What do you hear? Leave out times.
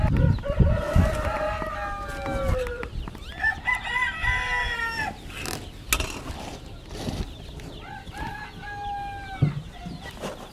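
A rooster crowing repeatedly, with some clucking.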